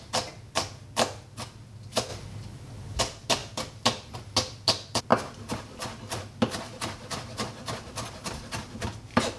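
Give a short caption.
Kitchen knife cutting shallot on a cutting board. A few irregular cuts come first.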